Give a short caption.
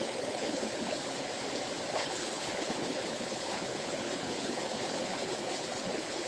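Steady rush of a flowing river, with a few short sharp clicks over it.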